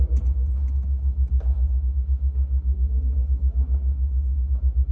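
Steady low rumble that pulses fast and evenly throughout, with a few faint clicks and distant murmuring over it.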